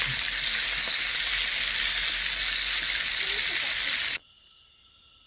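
A steady sizzling hiss that cuts off suddenly about four seconds in, leaving faint, steady insect calls.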